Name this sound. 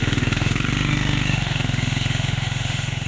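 engine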